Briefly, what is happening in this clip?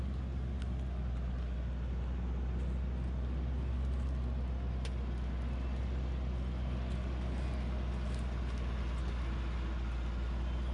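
A heavily loaded log truck's engine runs steadily at low speed, with scattered clicks and knocks.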